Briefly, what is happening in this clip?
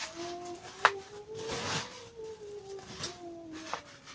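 Bubble wrap crinkling and rustling as it is pulled off a rifle.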